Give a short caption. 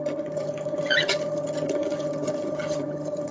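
Paper strips being handled, glued and pressed flat on a table: a few soft taps and rustles.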